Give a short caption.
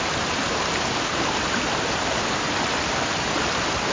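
Small stream swollen with spring run-off, rushing and splashing over low rock ledges in small cascades: a steady rush of water.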